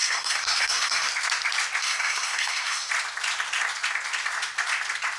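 Audience applauding, many hands clapping together, with a few sharper single claps in the first couple of seconds; it tapers off near the end.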